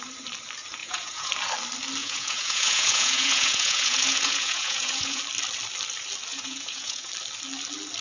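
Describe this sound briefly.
Maggi noodles and chopped vegetables sizzling in hot oil in a kadai while being stirred, heard as two clips cut together.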